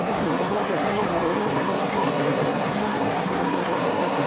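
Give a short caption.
Semi truck driving at highway speed, heard from inside the cab: a steady drone of engine and road noise.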